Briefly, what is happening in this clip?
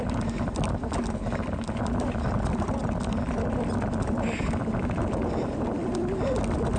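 Specialized Rockhopper Comp mountain bike rolling down a rocky dirt trail: a steady rumble of tyres and wind, with constant rattling clicks from the bike and loose stones.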